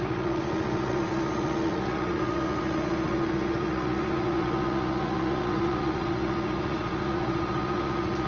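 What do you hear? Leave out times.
John Deere 4066R tractor's three-cylinder diesel engine running steadily, heard from the cab as the tractor creeps forward.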